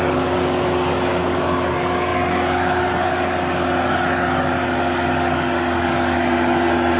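Massey Ferguson 375 tractor's four-cylinder diesel engine running hard at steady revs, labouring under the load of a heavily laden sugarcane trolley it is trying to haul out of a field.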